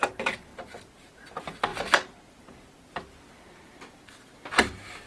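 Free-float handguard being slid over an AR-15 barrel and onto the barrel nut: a series of light metal clicks and scrapes, with the sharpest knock near the end.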